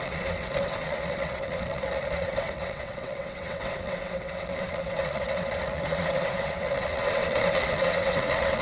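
Snowmobile engine running at speed under the rider, a steady high drone that gets a little louder over the last few seconds.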